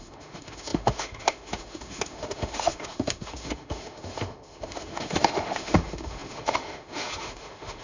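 Cardboard packaging being opened and handled: irregular clicks, taps and scraping of stiff card as the flaps and inner cardboard insert of a headlamp box are folded back and the box is slid out of its sleeve.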